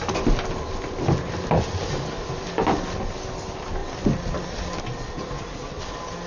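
Bullmastiff puppies at play: scattered light knocks, taps and scuffles of paws and toys on a rug-covered floor, with a few sharper clicks about one and a half and two and a half seconds in.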